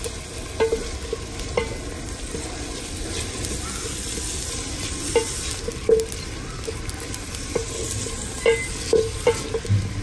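Curry frying in oil in a metal pot while a steel ladle stirs it: a steady sizzle, with the ladle scraping and knocking against the pot in irregular ringing clinks. The sound cuts off abruptly near the end.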